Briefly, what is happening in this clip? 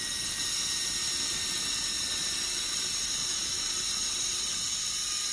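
Zipline trolley pulleys running along the steel cable.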